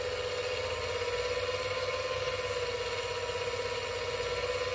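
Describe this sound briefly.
Präzima Z5 watchmaker's lathe running under its electric drive, a steady mechanical whine.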